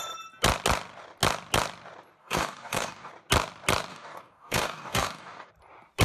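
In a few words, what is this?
pistol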